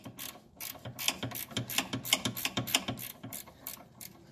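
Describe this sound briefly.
Ratchet wrench clicking in quick runs as it is worked back and forth on a 10 mm ride-height adjuster bolt, turning it counterclockwise to lower the suspension.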